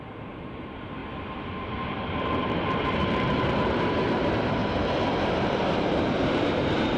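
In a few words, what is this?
jet engine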